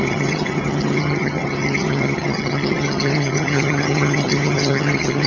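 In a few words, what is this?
bubbling liquid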